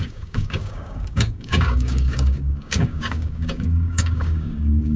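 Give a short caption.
Small plastic clicks and rattles of wire-harness connectors being handled and lined up on a furnace control board.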